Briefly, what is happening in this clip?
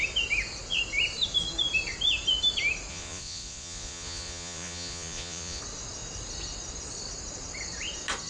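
A songbird singing in woodland.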